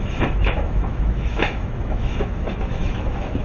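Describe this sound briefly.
Handling noises: a string of about eight short, irregular knocks and rustles over a low, steady rumble.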